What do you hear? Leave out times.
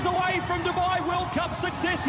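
Speech only: a male race caller's fast, continuous commentary on a horse race, in a high, strained voice.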